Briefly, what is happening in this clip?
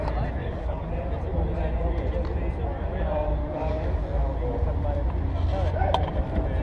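Bike polo play on an outdoor hardcourt: players shouting and calling over a steady low rumble, with several sharp knocks of mallets striking the ball.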